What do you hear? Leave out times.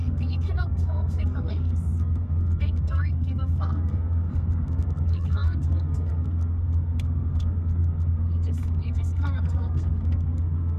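Steady low rumble of a car being driven, heard from inside the cabin, with a person talking over it.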